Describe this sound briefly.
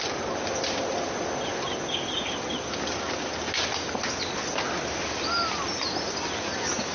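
Steady high-pitched insect drone of cicadas or crickets in scrub jungle, with a few sharp snaps of twigs or brush and some short chirps.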